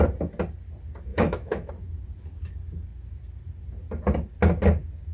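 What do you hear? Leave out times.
Plastic egg-turner cradles of a Brinsea Ovation 56 incubator clacking and knocking as they are set into the tray one after another: a few sharp clacks in small groups.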